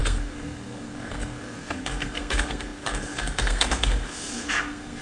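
Typing on a computer keyboard: an irregular run of quick key clicks as a file name is entered.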